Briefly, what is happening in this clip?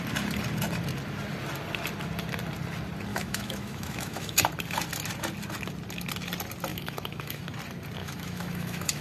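A group of cats crunching dry kibble from a shared basin.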